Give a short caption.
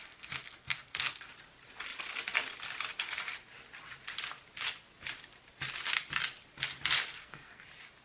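Clear plastic cover film on a diamond-painting canvas crinkling and crackling under the hands as they smooth it flat over the sticky glue layer: a rapid, irregular run of small crackles.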